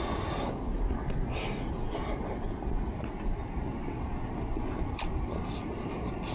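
A spoon scraping in a bowl of soup while eating, with a sharp clink about four and a half seconds in.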